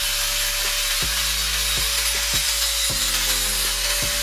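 Angle grinder with an abrasive disc grinding the steel handle of a hammer: a steady motor whine over the hiss of metal being ground off.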